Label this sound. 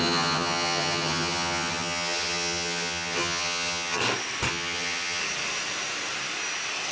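ice-pop mould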